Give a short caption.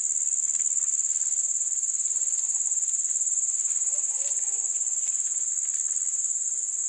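Steady high-pitched drone of an insect chorus in forest.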